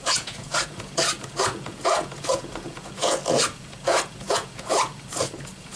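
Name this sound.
rubbing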